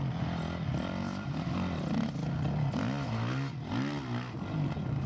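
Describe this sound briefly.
Dirt bike engines revving hard and dropping back again and again, the pitch rising and falling as the bikes are ridden and wrestled through tyre obstacles.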